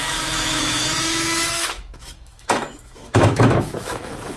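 Power drill running steadily for about two seconds, then stopping. A sharp knock follows, then a louder cluster of knocks and handling thumps against the wooden board.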